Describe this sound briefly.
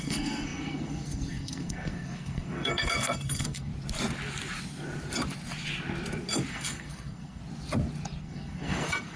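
Metal tools and parts clinking and tapping.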